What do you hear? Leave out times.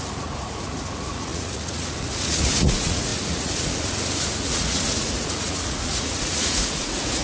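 Wind rushing over the microphone.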